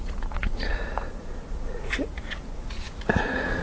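Small crunching and scraping of a hand-held pin-vise drill bit turning in a plastic whoop frame's mounting hole, with a sharp knock about three seconds in.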